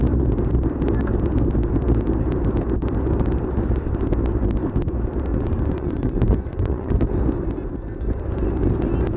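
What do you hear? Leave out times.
Car cabin road and engine noise from the dashcam's microphone, played back at thirty times normal speed, so it comes out as a dense, steady rumble full of crackling clicks.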